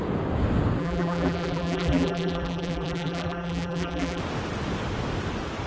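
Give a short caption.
Ocean surf breaking and washing over shoreline rocks, a steady rush of waves.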